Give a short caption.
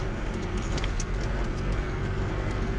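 Fiat 80-90 DT tractor's diesel engine running steadily under way on the road, heard from inside the cab.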